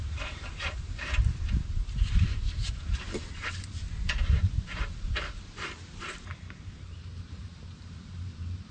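Scattered short clicks and taps of metal parts being handled at a truck's front wheel hub and brake drum, over an uneven low rumble. The clicks stop about two-thirds of the way through.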